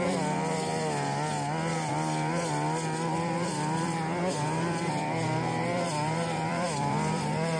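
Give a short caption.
A 42cc backpack brush cutter engine running at high revs, its pitch rising and falling as the metal blade cuts through tall, thick grass.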